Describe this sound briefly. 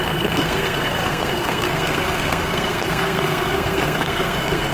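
JCB 3DX Super backhoe loader's diesel engine idling steadily, with a thin steady high whine above it.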